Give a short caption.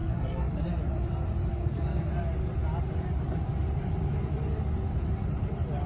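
4x4 jeep engine running steadily with rumble and rattle from a rough gravel mountain track, heard from inside the cab.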